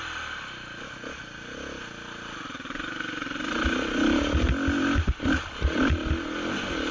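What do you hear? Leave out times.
Beta 350 enduro motorcycle's single-cylinder four-stroke engine revving up and down, heard from the rider's helmet on a rough dirt trail.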